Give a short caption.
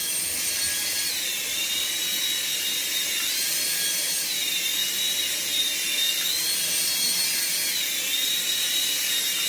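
Small coaxial RC toy helicopter's electric motors and rotors whining high in pitch.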